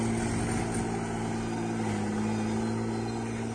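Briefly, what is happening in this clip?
Dump truck's diesel engine revving up and down repeatedly while it drives the hydraulic hoist that tips the bed and dumps its load of soil.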